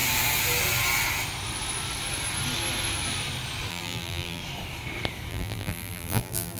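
Steel tie wire being twisted onto rebar with a tying hook: a few sharp metal clicks from about five seconds in, the loudest just after six seconds. Under it a steady low background rumble, with a high whine early on that falls in pitch over a few seconds.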